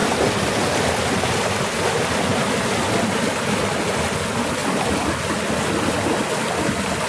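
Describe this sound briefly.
Fast-flowing stream rushing through a narrow earthen channel over stones, a steady, even rush of water.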